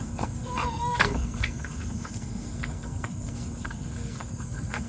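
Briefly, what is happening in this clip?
An American Bully whining and grunting as she resists liquid dewormer given into her mouth by syringe.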